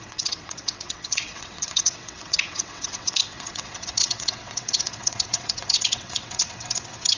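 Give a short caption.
A cat lapping water from a thin stream running from a kitchen faucet.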